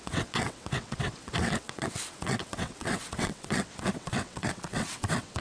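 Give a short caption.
Ballpoint pen writing on paper: a quick, close run of short scratching strokes and taps.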